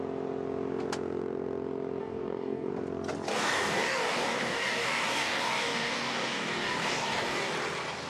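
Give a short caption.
Först ST6P HD wood chipper, driven by a 37 hp Vanguard V-twin petrol engine, chipping brushwood: the engine runs steadily under load beneath the loud rushing noise of branches being chipped and blown out of the chute.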